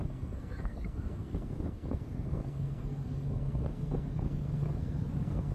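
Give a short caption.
Motorboat engine running steadily at speed, a low hum under the rush of the churning wake, with wind buffeting the microphone.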